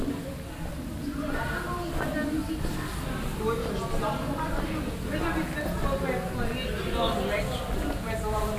vianden, grand rue, night talk and traffic
In the night time. A group of Village inhabitants with children standing in front of their houses talking while some cars drive through the narrow road.
Vianden, Hauptstraße, Nachtgespräche und Verkehr
Zu später Stunde. Einige Einheimische stehen mit ihren Kindern vor ihren Häusern und unterhalten sich, während ein paar Autos auf der engen Straße fahren.
Vianden, grand rue, discussions nocturnes et trafic
La nuit. Un groupe d’habitants du village avec des enfants discutent devant leurs maisons ; des voitures passent sur la route étroite.
Project - Klangraum Our - topographic field recordings, sound objects and social ambiences
Vianden, Luxembourg, 8 August 2011, ~18:00